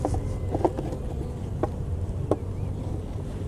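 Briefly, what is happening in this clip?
Wooden hive frames clicking and knocking as a metal hive tool pries them loose and one is lifted out of the hive box.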